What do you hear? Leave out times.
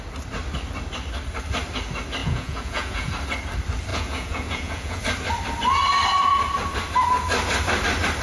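LNER A3 Pacific 60103 Flying Scotsman, a three-cylinder steam locomotive, approaching with rapid, even exhaust beats that grow louder as it nears.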